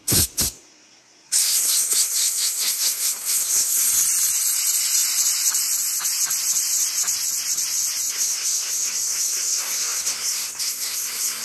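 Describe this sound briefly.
Compressed air at about 135 psi hissing loudly from a hand-held air blow gun, blasting against a fabric car headliner, with a fast flutter in the hiss.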